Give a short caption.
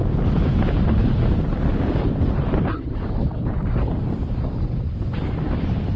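Wind buffeting a helmet-mounted GoPro microphone as a snowboard rides fast through deep powder, mixed with the rush of the board through the snow. The level dips briefly a couple of times.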